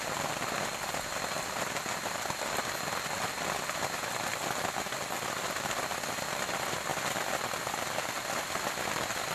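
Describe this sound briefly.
Steady rain falling, an even hiss.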